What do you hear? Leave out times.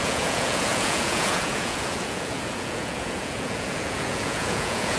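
Ocean surf on a beach: a continuous rush of waves breaking and washing in, swelling slightly a couple of times.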